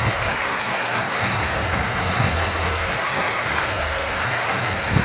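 River water flowing in the shallows, a steady rushing hiss, with an intermittent low rumble on the microphone.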